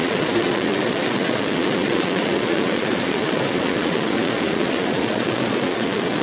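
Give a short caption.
Steady, even rush of running water, unchanging throughout.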